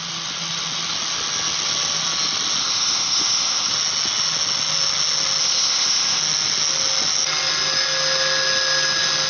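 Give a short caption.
Angle grinder with an abrasive disc grinding the steel tang of a rusty hunting knife: a steady high hiss of the disc on the metal over the grinder's motor hum.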